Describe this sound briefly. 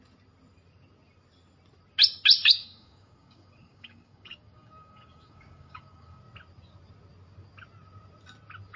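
Caged stripe-throated bulbul calling.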